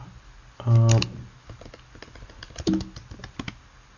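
Typing on a computer keyboard: scattered quick keystroke clicks, with a short hum from a voice about a second in.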